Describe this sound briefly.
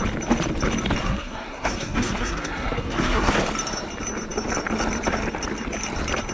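Esker Japhy single-speed mountain bike riding over a rough dirt and rock trail: a steady noise of tyres on the ground, with a heavy low rumble and many small knocks and rattles as the bike hits rocks and roots.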